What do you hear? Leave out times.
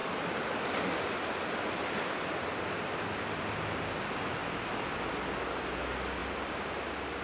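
Small sea waves breaking and washing against a rock breakwater and beach: a steady surf wash that swells a little at times.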